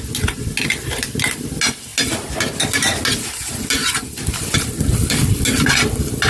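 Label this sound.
ladle and wok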